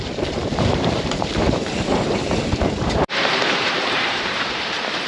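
Wind buffeting the microphone of a camera riding on a mountain bike, over the rumble and rattle of tyres on a muddy dirt track. A little over halfway through it cuts abruptly to a steady hiss of rain and bike tyres running through wet mud.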